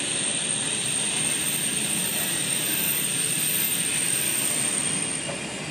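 CR400AF high-speed electric train rolling slowly past the platform as it pulls into the station. A steady rushing rumble carries a thin high whine that stops about five seconds in.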